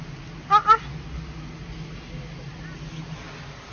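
A car engine idling with a steady low hum, which stops just before the end. A short, high-pitched "aa" comes just under a second in.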